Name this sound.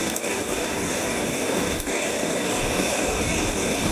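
forge blower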